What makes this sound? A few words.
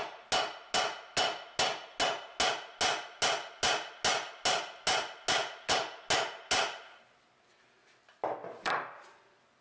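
hammer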